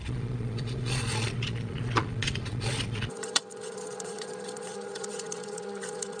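A julienne peeler scraping strips of rind off a Korean melon (chamoe), with many light crisp ticks, starting about halfway in. Before that, a steady low hum with a few light knocks of handling on the counter.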